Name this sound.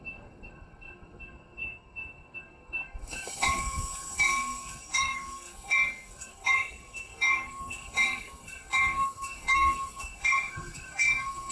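commuter train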